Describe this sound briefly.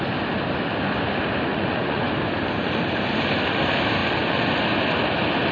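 Flash-flood mudflow of grey mud and stones rushing down a rocky gorge channel: a steady rushing noise that does not let up.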